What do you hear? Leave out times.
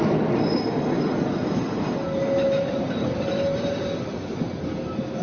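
Modern articulated low-floor electric tram running on street track.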